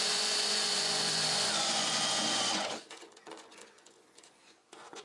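Cordless drill running as its bit bores into the tractor's painted fender, steady for about three seconds with a slight drop in pitch about one and a half seconds in before it stops. A few faint clicks of handling follow.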